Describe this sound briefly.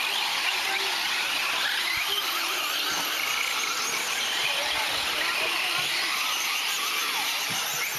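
Radio-controlled 1/10 short course trucks racing on a dirt track, their motors whining up and down in pitch as they accelerate and brake.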